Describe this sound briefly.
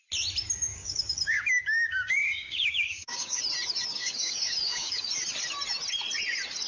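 A dense chorus of many small birds chirping and twittering together.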